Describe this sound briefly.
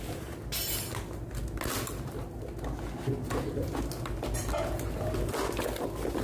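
Cardboard packaging being cut with scissors and torn and crumpled away from a battery, with scattered sharp snips, clicks and scrapes over continuous rustling.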